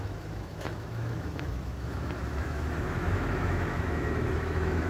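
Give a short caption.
Outdoor street ambience.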